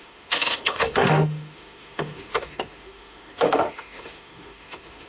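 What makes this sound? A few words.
hand tool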